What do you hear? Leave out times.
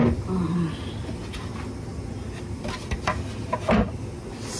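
Kitchen cookware and utensils being handled.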